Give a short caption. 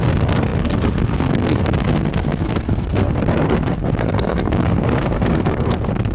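Strong wind buffeting a phone's microphone: a steady low rumble with frequent crackles.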